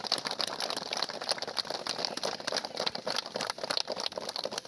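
Crowd clapping, a dense, irregular patter of many hands.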